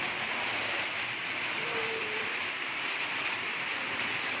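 Heavy rain pouring down: a steady, even hiss of a downpour.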